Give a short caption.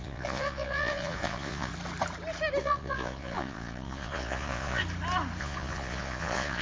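Pool water splashing and sloshing as a dog paddles and a person moves about in the water, over a steady low hum.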